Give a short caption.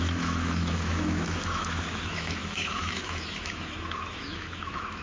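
Hot tempering oil with mustard seeds, dried red chillies and curry leaves sizzling as it is poured into a pot of buttermilk curry.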